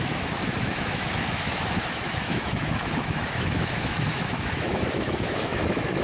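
Wind buffeting the microphone over small waves washing onto a beach, a steady rushing noise with a low rumble. The high hiss drops away abruptly near the end.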